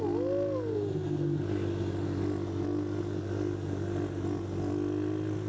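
Engine of a 150 cc automatic ATV with a horizontal motorcycle-type engine, running at steady revs as it is pushed toward its top speed. A short wavering tone sounds over it in the first second.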